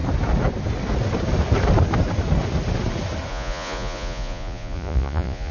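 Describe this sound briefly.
Small surf waves breaking and washing up a sandy beach, swelling and easing, with wind buffeting the microphone.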